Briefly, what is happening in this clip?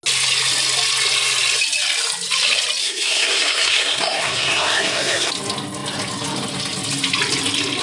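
Tap water running hard into a steel pot of raw rice as the rice is washed by hand.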